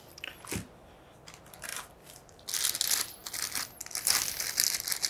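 Plastic packaging bag crinkling as it is handled, with a few faint rustles and a tap in the first half, then denser crinkling from about two and a half seconds in.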